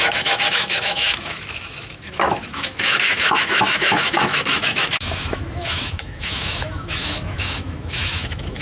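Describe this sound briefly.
Sandpaper rubbed rapidly back and forth over a wooden knife handle in two bouts of quick, even strokes.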